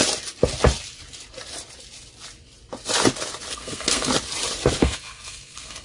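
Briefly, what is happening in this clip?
Plastic packaging sleeves crinkling and tearing as two small cardboard boxes are pulled out of them, with short knocks as the boxes are handled and set down on a cutting mat.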